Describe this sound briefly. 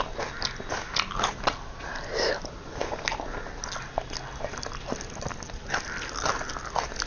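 Close-up eating sounds: a person chewing mouthfuls of fried rice and chicken curry eaten by hand, with a steady run of wet mouth clicks and small crunches.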